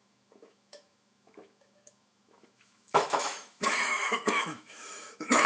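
A man coughing hard in three harsh fits, starting about three seconds in, after gulping down a foul-tasting homemade drink; before that, a few faint gulps as he drinks.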